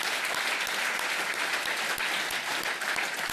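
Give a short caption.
Sustained audience applause at the close of a speech.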